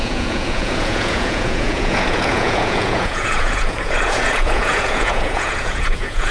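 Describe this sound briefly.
Wind and water noise around a small boat on open sea.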